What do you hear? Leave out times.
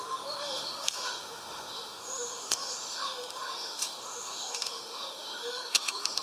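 Small birds chirping and calling around a seed feeder, over frequent sharp clicks and taps of a finch pecking and husking sunflower seeds on the feeding tray.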